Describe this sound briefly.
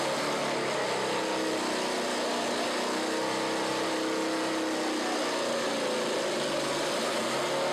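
R12 twelve-rotor, three-bank rotary engine running on a test stand, its note rising and falling as it is revved.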